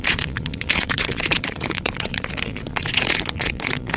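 Soft plastic wrapper of a pack of collagen cleansing cloths being squeezed and crinkled by fingers, giving a dense run of irregular crackles.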